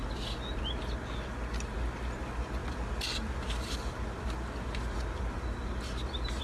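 Small birds chirping faintly in the trees, a few short calls about half a second in and a run of them near the end, over a steady low hum, with a few light clicks.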